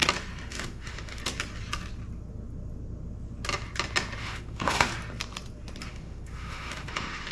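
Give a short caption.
Small plastic packaging bags crinkling in short bursts as beaded jewellery is handled and taken out.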